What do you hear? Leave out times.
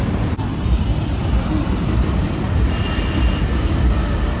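Steady noise of busy road traffic, a heavy low rumble of passing engines.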